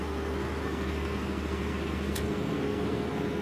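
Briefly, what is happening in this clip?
Nippon Sharyo diesel generator set running steadily at constant speed, a loud even engine hum.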